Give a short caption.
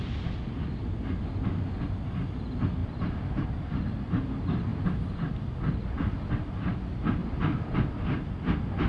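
2-8-0 Consolidation steam locomotive No. 734 working a passenger train.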